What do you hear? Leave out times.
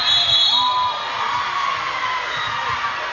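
Indoor volleyball play in a large, echoing gym: the ball being struck and bouncing, sneakers squeaking on the sport court, and players and spectators calling out and chattering.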